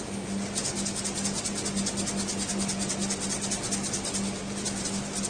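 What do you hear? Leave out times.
Philips AQUA CLEAN water filter cartridge being shaken by hand, opening up, its loose filter granules rattling faintly in a fast, even rhythm. The shaking loosens and mixes the absorbent inside before the cartridge is soaked and activated.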